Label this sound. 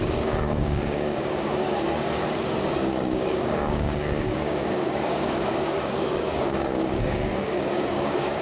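motorcycle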